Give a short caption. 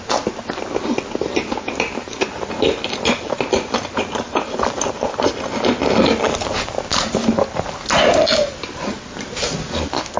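Close-miked chewing and biting of a toasted Korean street-toast sandwich, with many crisp crunches and wet mouth sounds. A few louder bites stand out now and then.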